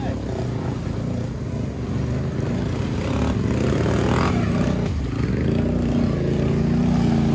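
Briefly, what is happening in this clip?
ATV engines revving hard as the quads push through deep muddy water, the engine pitch rising and falling with the throttle.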